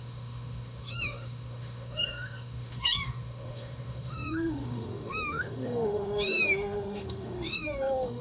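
Young kittens mewing: short, high-pitched mews about once a second, with a longer, lower cry through the second half.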